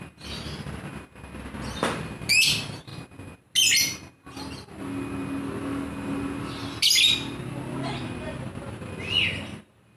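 Lovebird chattering: shrill, sharp chirps in short bursts, loudest about two and a half, three and a half and six and a half seconds in, over a low steady hum. The sound stops suddenly near the end.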